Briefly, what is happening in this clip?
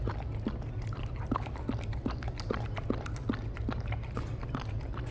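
A German Shepherd eating blueberry yogurt close to the microphone: a steady stream of small licking and chewing clicks and smacks. A constant low hum lies underneath.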